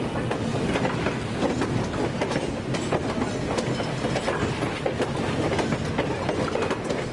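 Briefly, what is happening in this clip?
Passenger train cars rolling past at close range: the steel wheels clatter in a rapid, irregular run of clicks over the rail joints, over a steady rumble of the train.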